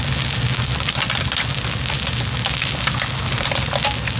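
Pork belly sizzling on a hot grill plate, with irregular sharp pops and crackles of spitting fat.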